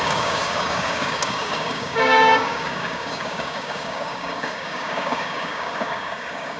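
Train hauled by two ALCo diesel locomotives rolling past and fading away, with one short horn blast about two seconds in.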